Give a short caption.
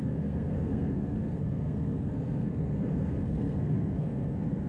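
Steady low rumble inside a jet airliner's cabin: engine and airflow noise heard from a window seat in flight.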